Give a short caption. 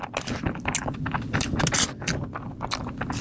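Close-miked eating sounds: chewing and smacking on mouthfuls of biryani rice eaten by hand, with many quick irregular clicks.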